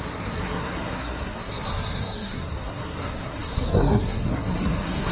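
Beach ambience: a steady low rumble of wind and surf under a steady motor hum, with a louder surge about four seconds in.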